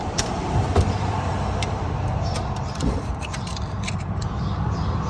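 Light metallic clicks and clinks of hand tools working on a car's clutch release parts, scattered irregularly over a low steady hum.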